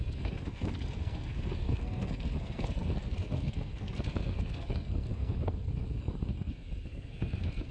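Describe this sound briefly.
Wind buffeting the camera microphone as a mountain bike rolls downhill on a rough dirt trail. The tyres crunch over gravel and the bike rattles and knocks over bumps.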